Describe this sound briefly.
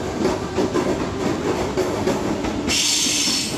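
Sydney Trains Tangara double-deck electric train rolling out past the platform, its wheels clicking in a steady rhythm over the rail joints.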